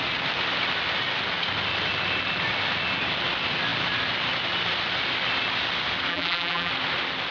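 Steady rain, an even noise that stops abruptly near the end.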